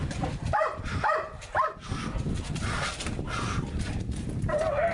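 A police dog barking three times in quick succession during bite-work training, with a wavering drawn-out call near the end.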